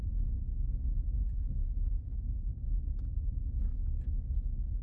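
Truck driving along a dirt road, heard from inside the cab: a steady low rumble of tyre, road and engine noise.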